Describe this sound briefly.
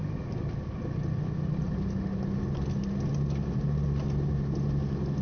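A 4x4's engine droning, heard from inside the cab as it drives slowly along a rough gravel track, with scattered clicks and rattles from stones and the bodywork.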